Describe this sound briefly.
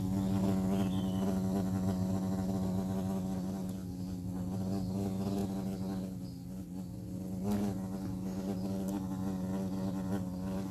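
A large hornet buzzing in flight close to the microphone.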